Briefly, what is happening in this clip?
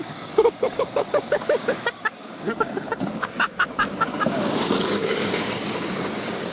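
Small off-road ride-on vehicles, a go-kart and a quad, driving along a leaf-covered dirt trail.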